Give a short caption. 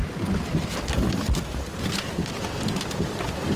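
Rain hitting a moving car, heard from inside the cabin as a steady patter with scattered sharp drop ticks. Gusty, irregular low rumbling wind buffets the car under it.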